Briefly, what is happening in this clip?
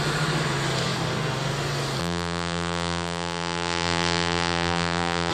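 Airbus A380 jet engines running at low power.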